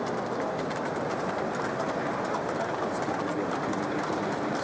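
Steady hubbub of a crowded model railway exhibition hall, with light clicking mixed in.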